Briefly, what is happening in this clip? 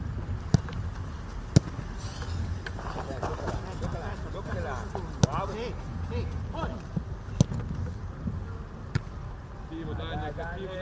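Footballs being kicked.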